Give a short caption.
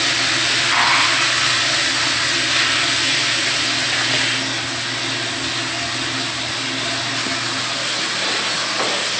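Water running steadily from a just-repaired lavatory faucet into the basin as the repair is tested.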